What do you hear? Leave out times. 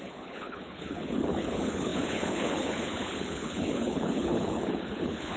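Small sea waves breaking and washing in the shallow surf, with wind buffeting the microphone.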